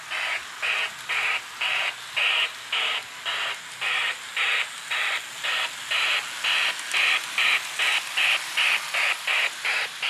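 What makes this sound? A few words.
model train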